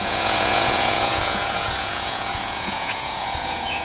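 Portable tyre inflator's small electric compressor running steadily as it pumps up a car tyre, fading in at the start.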